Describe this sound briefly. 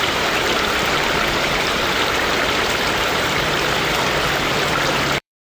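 Water of a small waterfall cascading over boulders into a pool, a steady rushing.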